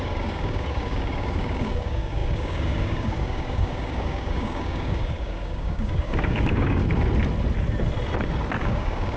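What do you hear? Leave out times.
Motorcycle engine running as the bike rides slowly along a rough dirt road, with low rumbling wind on the microphone.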